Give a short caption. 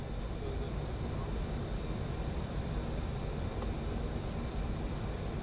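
Steady cockpit noise of a Boeing 737-800 in descent.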